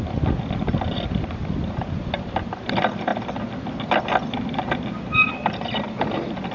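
Mobility scooter rolling along a rough paved path: a steady low rumble of wheels and motor with frequent clicks and rattles, a brief high tone about five seconds in, and the sound cutting off suddenly at the end.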